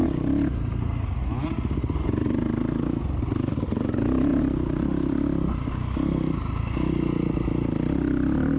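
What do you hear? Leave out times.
Enduro motorcycle engine racing off-road, the throttle opening and closing again and again so the revs keep rising and falling.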